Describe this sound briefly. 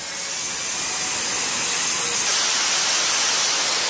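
Fighter jet's engines on an aircraft carrier flight deck during a launch.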